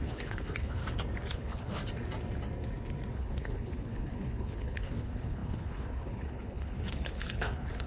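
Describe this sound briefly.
Stray cats eating wet food from a metal dish, with scattered clicks of chewing and licking, over a steady high-pitched insect drone and a low rumble.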